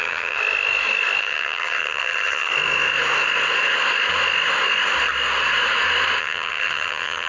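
Electric hand mixer whipping vegetable cream in a stainless steel bowl: a steady high motor whine with a rasping beater noise, its pitch creeping slightly upward. A single click about four and a half seconds in.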